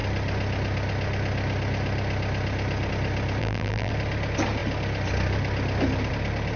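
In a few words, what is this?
backhoe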